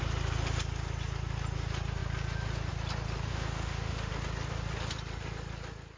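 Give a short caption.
Farm tractor engine running steadily under load as it pulls a ground-driven McCormick-Deering grain binder through oats, with the binder's mechanism clattering over it and occasional sharp clicks. It grows louder as the rig approaches.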